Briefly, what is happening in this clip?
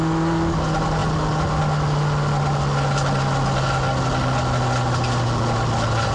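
Mini stock race car's engine, heard loud from inside the cockpit, running continuously at racing speed.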